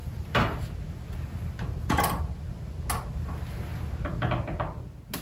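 Cat making short, faint chirps and chattering clicks, about five of them spread over a few seconds, the excited chatter of a cat watching prey it cannot reach.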